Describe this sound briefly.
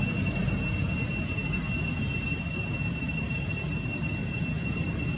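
Steady, high-pitched insect drone, most like cicadas, holding two unwavering tones over a hiss.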